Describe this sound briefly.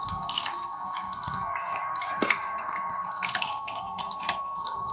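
Gram-flour-battered pumpkin flowers frying in mustard oil in a non-stick pan: a steady sizzle with frequent crackles and pops, and a spatula scraping and knocking against the pan as the fritters are lifted. A steady high tone runs underneath.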